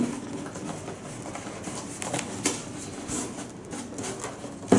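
A large cardboard box being handled and worked open on a table: cardboard rubbing and rustling with small knocks, a sharper knock just after the start and a louder thud near the end.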